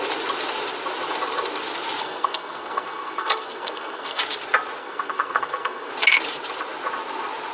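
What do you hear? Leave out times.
Steel levelling bolts and nuts being handled and fitted, making scattered metallic clinks and clicks at irregular intervals.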